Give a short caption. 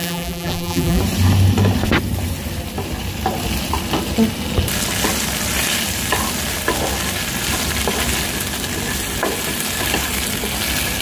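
Smoked tofu cubes sizzling in hot oil in a nonstick frying pan while being stirred with a spatula.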